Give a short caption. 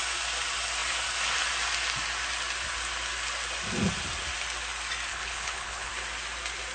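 Raw sliced chicken hitting hot oil in a wok and frying with a steady loud sizzle that starts suddenly as it goes in. It is stirred with a wooden spatula, with a few knocks of the spatula against the pan.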